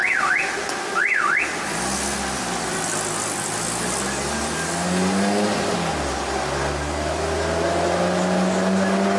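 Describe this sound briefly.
Lotus Elise engine revving up and dropping back several times as the car drives off, ending in a long steady climb in pitch.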